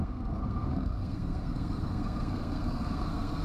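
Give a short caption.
Steady, loud wind rushing over the microphone of a bike-mounted camera on a road bike riding at about 48 km/h, mixed with road and tyre noise.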